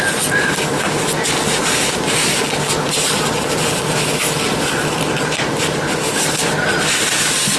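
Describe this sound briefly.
Sheets of cardstock and a dark red sheet being handled and slid over a cloth-covered bench: soft paper rustling with scattered light taps and clicks.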